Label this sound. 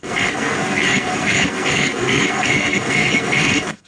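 metal lathe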